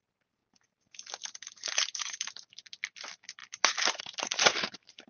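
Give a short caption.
Foil trading card pack being torn open and its wrapper crinkled in the hands.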